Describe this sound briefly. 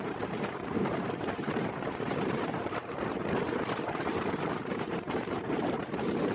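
Wind buffeting the microphone of a camera held out of a fast-moving train's window, mixed with the steady rush of the train running at speed. The noise is loud and continuous, with no letting up.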